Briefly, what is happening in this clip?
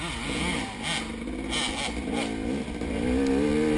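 KTM 250 XC two-stroke dirt bike engine under race throttle, its revs climbing and falling again and again with gear changes and on and off the gas, with wind noise and occasional knocks from the rough trail.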